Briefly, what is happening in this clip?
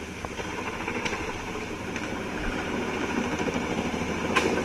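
Helicopter hovering overhead with a log slung beneath it.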